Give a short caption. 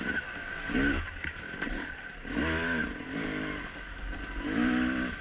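Dirt bike engine revving up and down again and again as the throttle is opened and closed.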